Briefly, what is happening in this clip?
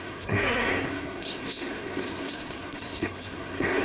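Gold Dollar 66 straight razor scraping through stubble and lather on the neck in many short, faint strokes.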